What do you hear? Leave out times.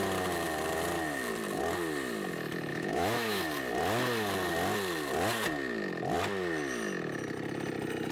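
Two-stroke chainsaw revved over and over.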